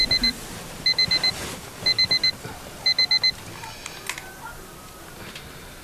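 Phone alarm beeping: four groups of four quick, high beeps, one group a second, stopping about three and a half seconds in, followed by a single sharp click.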